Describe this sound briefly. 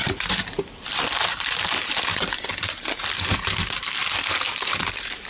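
Shiny plastic wrappers of Jubilee chocolate bars crinkling and rustling as handfuls are scooped up and let fall, with a wrapper being torn open.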